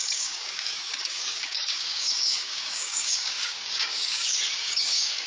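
Light rain falling, a faint steady hiss with scattered drops ticking close by, one sharper tick just after the start.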